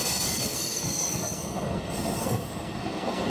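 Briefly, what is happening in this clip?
Freight train container wagons rolling past close by, their wheels rumbling steadily on the rails.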